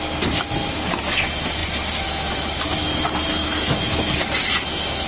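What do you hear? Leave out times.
Truck-mounted concrete mixer pump running: its paddles churning wet concrete in the mixing drum over a steady machine drone, with frequent sharp knocks and clatter.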